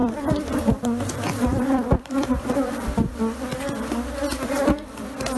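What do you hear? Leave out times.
A large swarm of Africanized honeybees buzzing densely around their exposed comb as it is handled, the buzz wavering in pitch, with frequent short knocks mixed in.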